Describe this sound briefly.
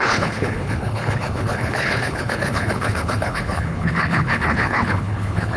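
A toothbrush scrubbing grout residue off textured stained glass in a grouted mosaic, in fast back-and-forth strokes.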